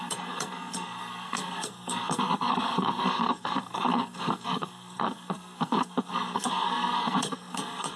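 A vintage TV's rotary channel selector clicking through its detents, while the set's speaker puts out static hiss and bursts of crackle between stations. A steady mains hum runs under it, loud through the speaker, which the owner puts down to an open filter.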